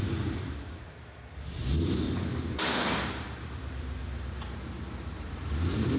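Ford Mustang GT V8 running, swelling twice in short revs, about one and a half seconds in and again near the end. A single sharp crack about two and a half seconds in is the loudest sound.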